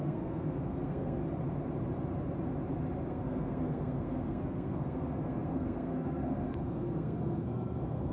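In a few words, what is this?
airliner cabin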